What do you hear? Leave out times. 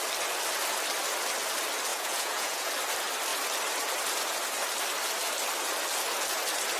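Steady rainfall, an even hiss of falling rain with dense tiny pattering and no thunder.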